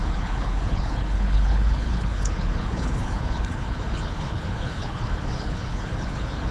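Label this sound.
car interior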